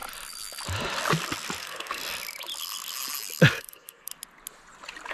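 Fishing reel being wound in against a hooked fish, a fast rattling whir that stops about three and a half seconds in, with a few knocks of the rod and reel being handled, the loudest near the end of the winding.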